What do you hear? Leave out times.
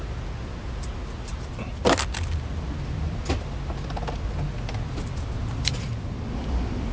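A few sharp clicks and taps over a steady low rumble.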